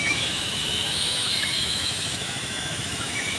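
Small quadcopter drone's propellers and motors buzzing steadily in flight, a high-pitched whine.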